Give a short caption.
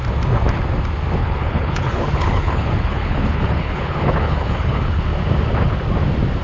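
Wind buffeting the microphone of a moving vehicle, over a steady low road rumble from the tyres.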